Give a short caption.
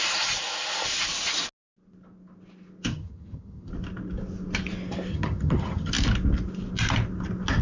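Metal parts and hand tools clicking and knocking against the housing of a vintage Craftsman chainsaw on a wooden bench as it is taken apart.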